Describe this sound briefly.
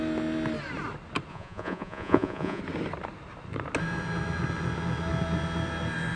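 BMW E46 power-seat fore-aft motor running steadily, held by hand on its input shaft, driving the seat rearward.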